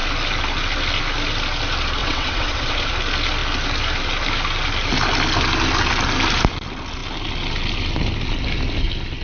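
Running water splashing into a tub, a steady rushing sound. It grows a little louder about five seconds in, then a sharp click comes and the water is quieter after it.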